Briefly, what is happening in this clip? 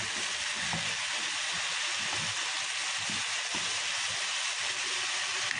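Cubed potatoes and eggplant frying in spiced oil in a metal karahi, sizzling.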